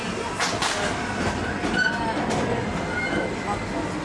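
Narrow-gauge park railroad train rolling along, heard from an open passenger car: a steady rumble and rattle of the wheels and car, with a pair of sharp clacks a little under a second in.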